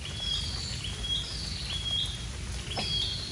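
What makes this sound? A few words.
animal call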